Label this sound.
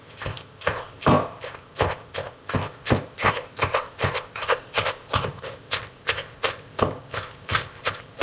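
knife chopping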